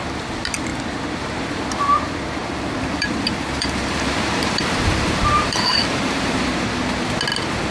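Metal fork clinking against a metal pot while pieces are lifted out: several sharp, ringing clinks at irregular intervals, two of them close together near the end.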